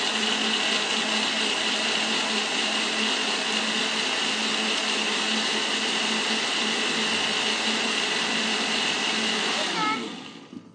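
Countertop electric blender switched on and running steadily as it grinds shallots, garlic, ginger and galangal with a little water into a wet paste. It is switched off about ten seconds in, its motor winding down with a falling whine.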